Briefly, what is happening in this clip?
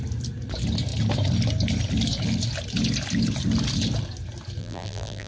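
Water from a garden hose running and splashing into a stainless-steel colander while peeled potatoes are rubbed and rinsed by hand, with small knocks of the potatoes and hands against the metal.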